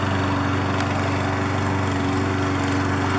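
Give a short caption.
A motor running at a steady speed, an even low hum that does not change.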